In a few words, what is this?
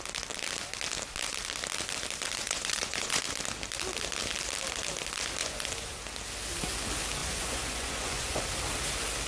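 firework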